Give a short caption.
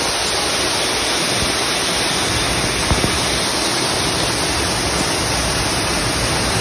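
Waterfall plunging into a pool.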